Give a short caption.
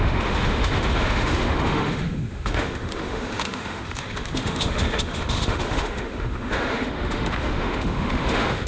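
Wind buffeting the camera microphone and a mountain bike's tyres rolling fast over a rough dirt trail, a dense steady rush broken by a few brief lulls.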